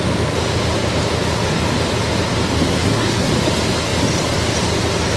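Steady wind noise on the microphone and water sounds from a boat under way, with a low, even engine hum underneath.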